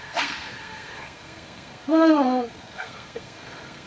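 A man's short wordless vocal sound about two seconds in: a single falling 'hooo' lasting about half a second, after a soft click near the start.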